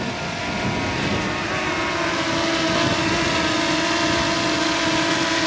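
DJI Mini 2 quadcopter's propellers whining as it flies low over the grass; the steady pitched whine settles in about one and a half seconds in and grows slightly louder.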